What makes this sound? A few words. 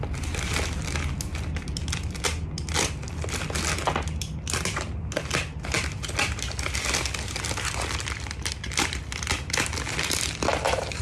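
plastic bag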